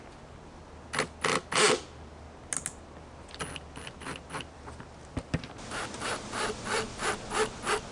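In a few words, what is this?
cordless drill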